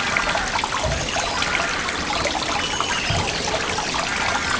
Soundscapes > Nature
Woodlands Europe Spring Small Stream
A subtle and calm recording of a woodland stream in Europe featuring birdsong and trees blowing in the wind.